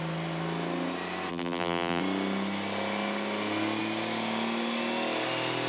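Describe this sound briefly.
6.7-litre Cummins inline-six turbo diesel running hard on a chassis dyno. Its pitch holds steady in long stretches broken by four brief dips.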